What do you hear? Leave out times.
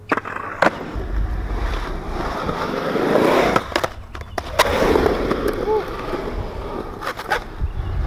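Skateboard wheels rolling on a concrete bowl, the roll swelling and fading as the board rides up the wall and back for a rock to fakey. Several sharp clacks of the board striking the concrete.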